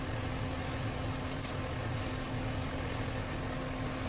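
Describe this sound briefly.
Steady low mechanical hum.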